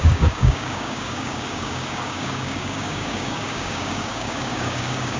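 Heavy downpour falling in a steady hiss, with three short low thumps under half a second in.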